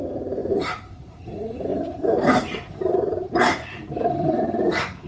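Havanese dog growling steadily, broken by about four short, sharp barks.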